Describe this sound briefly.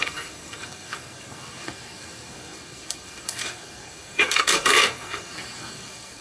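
Scattered light metallic clicks and scrapes of a BMW E46 flywheel being worked onto the crankshaft at the back of the engine.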